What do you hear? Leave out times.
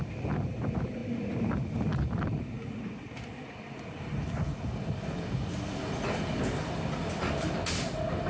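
Double-deck passenger train running, heard from inside the carriage: a steady rumble of wheels on track.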